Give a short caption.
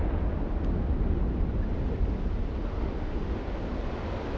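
Explosive demolition of two concrete power-station cooling towers. A few sharp bangs come first.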